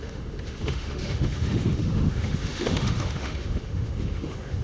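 Wind rumbling on the microphone over small waves lapping against the jetty rocks.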